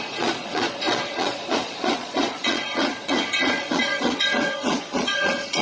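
Steam locomotive chuffing past close by, its exhaust beating in a steady rhythm of about four puffs a second, with brief high ringing tones breaking in now and then over the second half.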